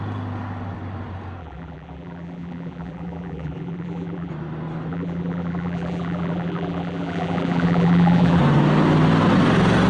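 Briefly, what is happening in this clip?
Cars passing one by one on a winding road. First a red Ferrari California's V8 drops in pitch as it pulls away.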